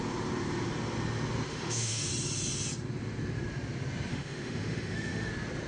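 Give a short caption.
Hino heavy truck's diesel engine running in a steady drone as it pulls a loaded container slowly past at close range.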